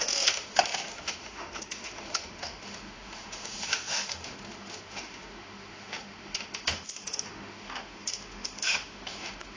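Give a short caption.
Scattered clicks, taps and scrapes of a screwdriver and the plastic casing of an HP ScanJet Enterprise 7500 scanner as a screw is turned out and the automatic document feeder's side covers are pried and pulled loose, over a steady low hum.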